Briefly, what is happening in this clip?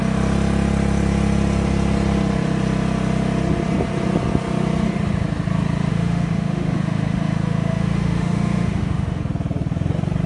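Motorcycle engine running steadily while the bike is ridden, a low, even drone.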